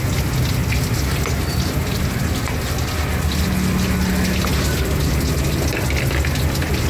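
Water running from a hose while a bristle brush scrubs soapy cleaner over a metal engine valve cover, with a steady low hum underneath and scattered small clicks.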